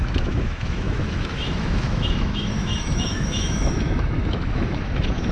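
Wind buffeting the microphone of a camera on a moving bicycle, a steady low rumble. Around the middle a short run of about half a dozen high chirps cuts through.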